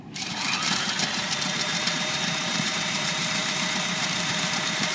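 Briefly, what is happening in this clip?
Sailrite portable sewing machine stitching a repair through Dacron sailcloth.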